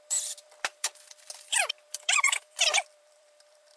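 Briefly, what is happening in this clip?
Wooden model parts and hand tools being handled on a workbench during assembly: scattered clicks and knocks of wood on wood.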